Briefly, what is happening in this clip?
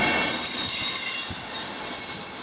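Electric-hauled passenger train passing at speed: continuous rolling noise of wheels on rail.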